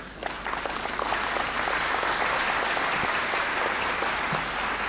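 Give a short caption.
Audience applauding in a large hall.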